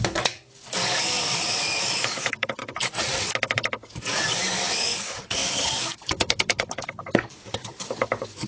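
Cordless drill-driver running in several short bursts as it fastens a wooden crosspiece, with stretches of rapid clicking between the steady runs.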